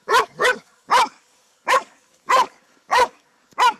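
Hound dog barking at a snake: seven short, loud barks in an even rhythm, spaced about half a second to a second apart.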